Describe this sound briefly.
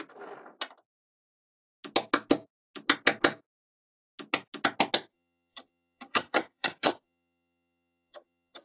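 Small magnetic balls clicking as they snap onto one another, some in quick clusters of sharp clicks and some as single clicks.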